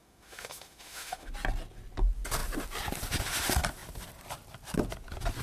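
Cardboard box packaging being handled and rummaged through on a wooden desk: rustling and scraping, a sharp knock about three and a half seconds in, then a few lighter taps and clicks.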